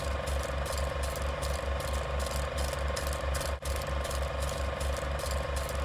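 Movie film projector running: a steady mechanical clatter with a fast, even pulse, which cuts out briefly a little past halfway.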